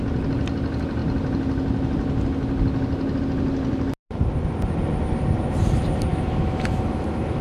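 Steady low outdoor rumble with a faint steady hum. It cuts out completely for a moment about halfway through.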